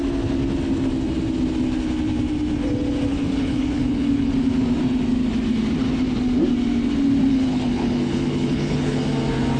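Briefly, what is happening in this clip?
Sportbike engine running at riding speed, heard from on board, its pitch slowly rising and falling with the throttle over a steady rush of wind noise.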